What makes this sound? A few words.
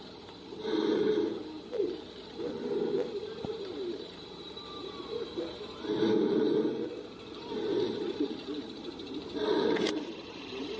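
voices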